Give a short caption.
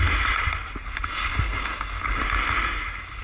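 Snowboard sliding and carving over groomed snow, with wind rushing over the microphone of a pole-held action camera; the low rumble swells and fades with each turn.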